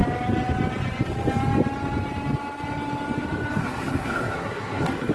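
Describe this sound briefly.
Motor engine running, its pitch slowly falling and rising several times as the revs change.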